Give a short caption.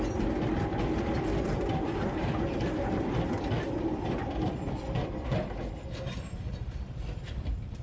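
Loaded sugar cane wagons of a 762 mm narrow-gauge sugar railway rolling past close by, a steady rumble with the rattle and clatter of steel wheels on the track.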